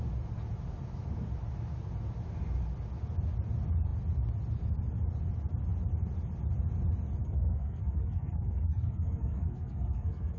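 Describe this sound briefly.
Steady low rumble of an ITX-Saemaeul electric train running along the track, heard from inside the carriage.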